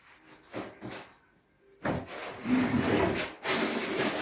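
Rubbing and scraping handling noises, like things being shifted and rummaged through, starting about two seconds in after a quiet start.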